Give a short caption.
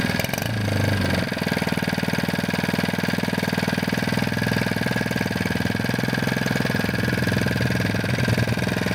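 Harbor Freight Predator 79cc (3 HP) single-cylinder OHV engine running on its first run, its note shifting a few times.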